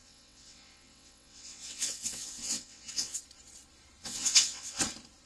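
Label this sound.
paper rustling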